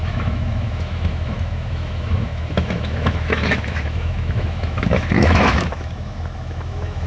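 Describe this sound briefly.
Range Rover Sport crawling slowly over loose rock: a low, steady engine hum under scattered crunching and clicking of stones under the tyres.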